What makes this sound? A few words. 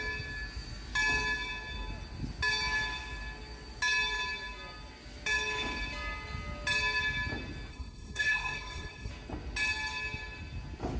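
locomotive bell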